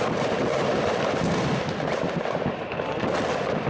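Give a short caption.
Fireworks going off in a dense, continuous crackling barrage.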